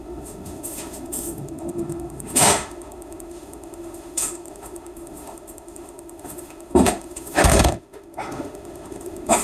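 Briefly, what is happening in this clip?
A few light clicks of handling.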